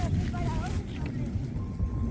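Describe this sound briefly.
Low rumble of wind on the microphone of a handheld camera being moved about.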